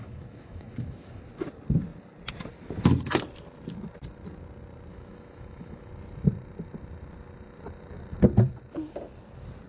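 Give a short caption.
Scattered knocks, clinks and rattles of fishing gear being handled on the deck of an aluminium War Eagle fishing boat, with a few louder clattering thumps.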